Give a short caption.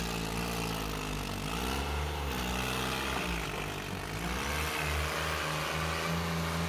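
Sonalika GardenTrac compact diesel tractor's engine revving, its pitch rising and falling again and again as the tractor is driven up onto its rear wheels in a wheelie.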